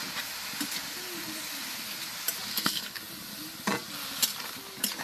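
Chopped leafy greens sizzling in a steel kadai as they are stir-fried with a long metal spatula, which scrapes and clinks against the pan several times in the second half.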